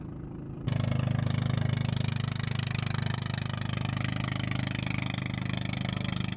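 Small boat engine running steadily. About half a second in it abruptly becomes much louder and stays at a steady run, with a rushing hiss of water and wind over it.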